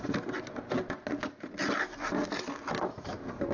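A trading card box and its cards being handled and opened by hand: a run of quick clicks, taps and light knocks, with a burst of rustling about one and a half seconds in.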